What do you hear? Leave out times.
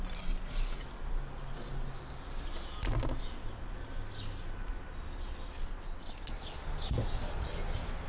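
Food-preparation handling sounds at a glass bowl and wooden cutting board: scattered light clicks, clinks and rustles.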